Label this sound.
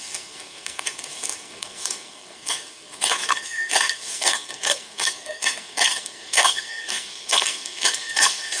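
hoe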